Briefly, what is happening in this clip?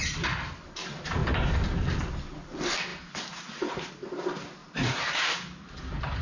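Engine hoist carrying a truck cab being rolled and shifted by hand on a concrete floor.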